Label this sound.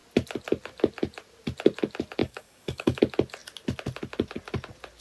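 ink pad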